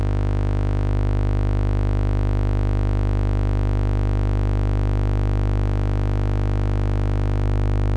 Sound effects > Objects / House appliances
Electromagnetic field recording of a Nespresso machine while making coffee. Electromagnetic Field Capture: Electrovision Telephone Pickup Coil AR71814 Audio Recorder: Zoom H1essential